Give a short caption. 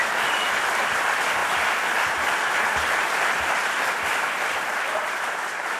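Audience applauding, gradually dying down.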